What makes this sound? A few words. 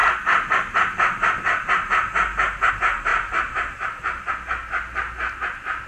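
model steam locomotive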